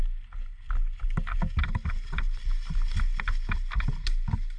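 Running footsteps and rattling gear, with irregular knocks several times a second and a low rumble of wind and handling on a body-worn camera's microphone.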